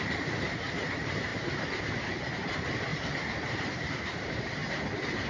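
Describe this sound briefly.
Freight train wagons rolling past on the rails, with a steady high-pitched wheel squeal over the running noise.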